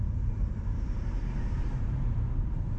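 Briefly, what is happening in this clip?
A car driving through city traffic, heard from inside the cabin: a steady low rumble of road and engine noise.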